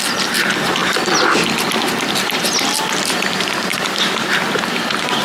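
A tabby-and-white cat licking paste treat from the tip of a squeeze tube: rapid wet tongue-and-mouth clicks, several a second.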